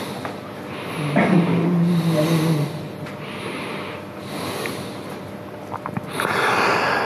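Breathing close to a microphone in a pause of Quran recitation, with a low voice held for about a second and a half soon after the start. Near the end comes a drawn breath lasting about a second, taken just before the chanting resumes.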